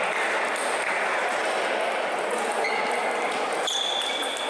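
Busy table tennis hall: a steady wash of background chatter and ping-pong ball clicks from other tables. A ball is struck about three and a half seconds in, and there are a few short high squeaks near the end.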